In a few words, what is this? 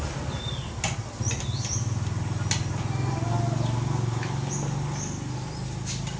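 cordless drill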